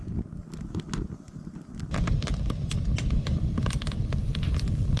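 Campfire crackling: a wood fire burning in a stone pit, with only a few snaps at first, then sharp cracks and pops coming thick and fast from about two seconds in over a low rumble.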